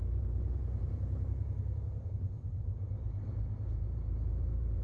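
Semi truck on the move, heard from inside the cab: a steady, loud low rumble of engine and road noise.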